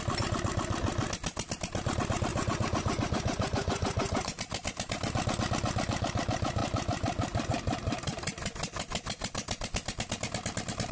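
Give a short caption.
About 60-year-old single-cylinder Petter diesel engine running, its exhaust giving rapid, even beats. It is louder.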